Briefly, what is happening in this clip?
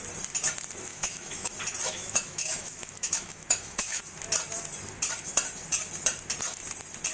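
Metal spatula scraping and clicking on a dry metal kadai while whole mustard, fennel and panch phoron seeds are stirred and dry-roasted, the seeds skittering across the hot pan. The strokes come irregularly and quickly throughout.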